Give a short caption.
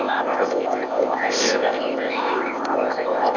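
Indistinct chatter of passing pedestrians talking, several voices overlapping.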